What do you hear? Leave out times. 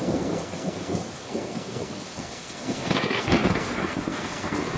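Steady rain with thunder rumbling again and again through it.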